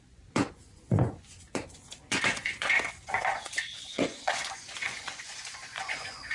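A block of Chalklate gym chalk crushed in the hand: a few sharp cracks as it breaks apart, then a dense run of crunching and crumbling as it falls to pieces.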